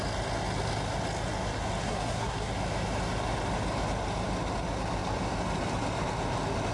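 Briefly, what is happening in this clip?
Steady low drone of ships' engines running, with a broad rush of noise over it.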